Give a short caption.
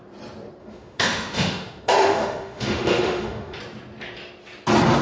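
Cookware being handled on a gas stovetop: a pan and a pressure cooker are moved and set down, giving four sharp metal knocks and clatters with brief ringing.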